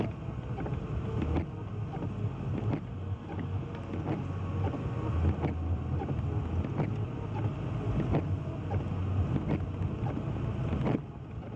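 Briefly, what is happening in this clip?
Car interior noise while driving on a snow-covered road: the engine and tyres running steadily.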